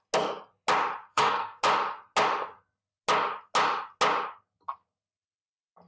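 Gentle hammer taps on the metal blade shaft of a Maspion blender cup, driving out its worn, loose bushing. About two sharp, briefly ringing strikes a second: six, a short pause, three more, then one faint tap.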